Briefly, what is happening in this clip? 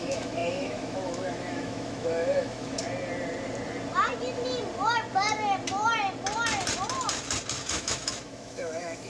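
A steady mechanical hum runs under a child's high voice.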